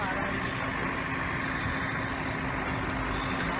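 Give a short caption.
Engine of an earthmoving machine running steadily as it works.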